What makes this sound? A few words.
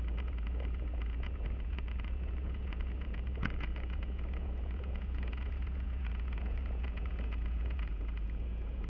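motorcycle engine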